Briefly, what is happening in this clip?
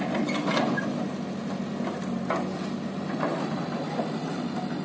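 Diesel engines of a Mahindra 575 DI tractor (four-cylinder, 2730 cc) and a backhoe loader running at a steady speed, with scattered knocks and clatters over the drone.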